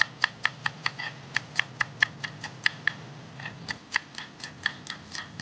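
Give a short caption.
Kitchen knife chopping green onions on a wooden cutting board.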